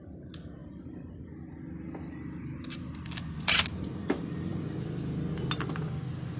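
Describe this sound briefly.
Scattered clicks and light metallic clatter from handling a steel welding ground clamp and hand tools.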